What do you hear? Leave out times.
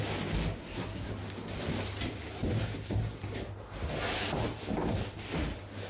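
Gig bag being pulled up out of a cardboard shipping box: irregular rubbing, scraping and knocks of fabric against cardboard and packing, louder in a few bursts along the way.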